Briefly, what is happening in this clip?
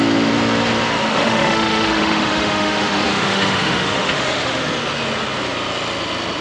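Zontes G155 Scrambler's single-cylinder engine pulling the bike along.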